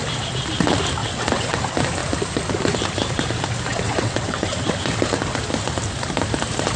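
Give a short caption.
Steady rain falling, with many sharp taps of individual drops landing close by.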